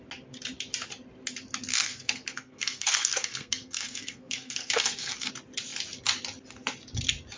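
Packaging crinkling and rustling as it is handled, in quick, irregular bursts, with a dull thump near the end.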